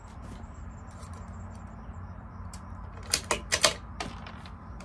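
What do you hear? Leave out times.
Bolt of a CZ 457 .22 rimfire rifle being worked.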